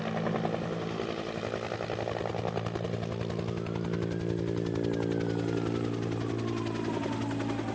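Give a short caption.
Helicopter flying close by, its rotor beating in a fast, steady chop over a droning engine hum.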